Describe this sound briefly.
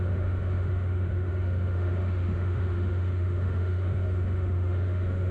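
A car's engine and road noise as it drives, a steady low drone with little change in pitch.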